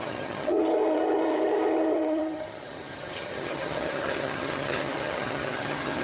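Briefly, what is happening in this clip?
Amtrak passenger cars rolling past with wheels clicking over rail joints. A locomotive air horn sounds two chord blasts.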